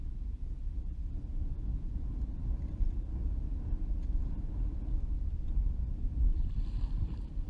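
Wind buffeting the microphone: a continuous, uneven low rumble.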